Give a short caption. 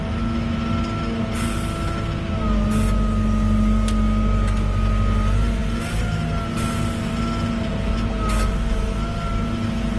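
Volvo EWR150E wheeled excavator's diesel engine running steadily under load.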